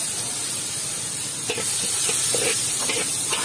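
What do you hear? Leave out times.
Stir-frying in a steel wok.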